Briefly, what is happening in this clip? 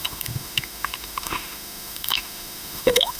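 Water sounds heard underwater by the camera: irregular clicks, crackles and sloshing as it moves through the water.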